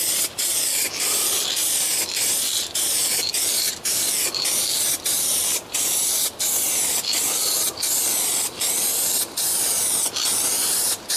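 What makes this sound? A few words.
spray can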